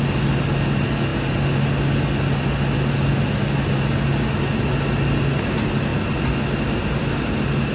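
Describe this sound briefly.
Steady machinery hum of a factory floor.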